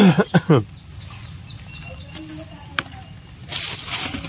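Three short voiced cries falling in pitch, in quick succession within the first second. A single sharp click follows about three seconds in, then a brief rustle near the end.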